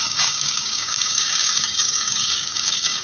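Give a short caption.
Coiled meloui (msemen) flatbread dough sizzling in a hot, heavy pan, a steady frying hiss with scattered crackles.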